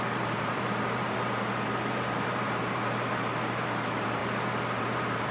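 Arno VE90 X-Treme 9 40 cm, 9-blade desk fan running at top speed: a steady rush of air with a constant low hum and a faint steady whine.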